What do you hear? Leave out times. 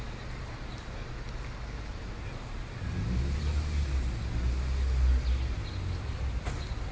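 Bus engine and road noise heard inside the cabin.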